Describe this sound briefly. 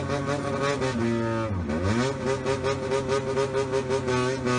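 Honda motorcycle engine revved hard while standing still, the revs held high and shifted up and down with the throttle.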